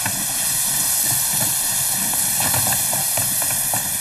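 Long wooden rolling pin rolling out a sheet of dough on a floured wooden board, a soft irregular low rumble with a few faint ticks under a steady hiss.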